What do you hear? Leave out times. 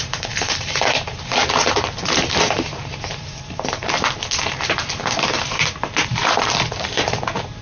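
Thin plastic comic-book bag crinkling and crackling in irregular bursts as a comic and its backing board are handled and slid in, with a few sharp snaps of the plastic.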